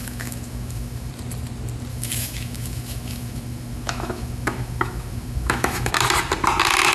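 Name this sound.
plastic packaging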